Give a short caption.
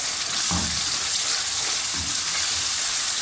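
Spiced masala gravy sizzling steadily in hot oil in a pan while freshly added blended yogurt is stirred in with a wooden spoon, with a few short knocks of the spoon against the pan.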